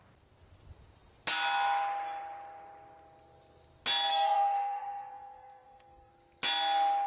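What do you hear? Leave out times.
.22 LR rifle shots striking steel targets.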